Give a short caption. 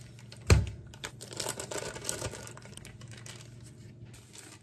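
Crinkly plastic wrapper on a log of cookie dough being handled and torn open.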